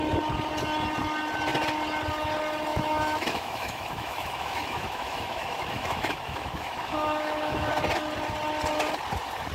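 A passenger train's locomotive horn sounding two long blasts, the first lasting about three and a half seconds and the second starting about six and a half seconds in and lasting about two seconds, over the steady rumble and clatter of the coaches on the rails as the train runs through a station without stopping.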